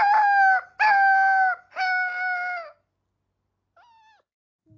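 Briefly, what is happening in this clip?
Husky-type puppy howling.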